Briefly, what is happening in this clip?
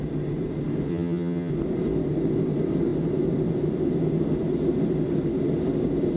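Jet airliner cabin noise heard from inside a Southwest Airlines Boeing 737 rolling and taxiing after landing: a steady rumble from the engines and airframe, with a faint steady whine above it.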